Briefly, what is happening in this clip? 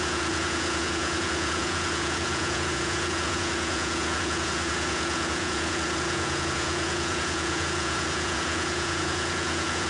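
Rolls-Royce Merlin V-12 of a modified P-51 Mustang air racer running hard in flight: a steady, loud drone heard from a camera on the tail, with a rush of wind over the airframe.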